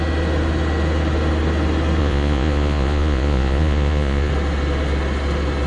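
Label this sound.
vehicle engine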